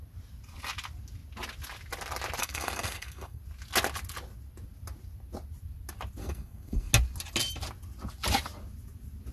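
Rustling and crinkling of a plastic bag and jacket, with scattered knocks and clacks of wood being handled. A longer stretch of rustling comes about one and a half to two and a half seconds in, and the loudest knock, with a dull thud, comes about seven seconds in.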